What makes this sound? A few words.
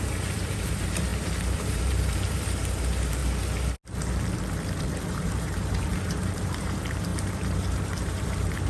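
frying food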